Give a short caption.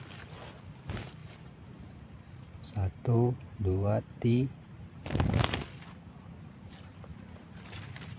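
Steady high-pitched insect chorus droning in the undergrowth.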